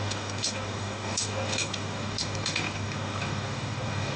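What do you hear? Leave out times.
Scattered sharp metal clicks and clinks from an adjustable A/C compressor clutch holding wrench being handled.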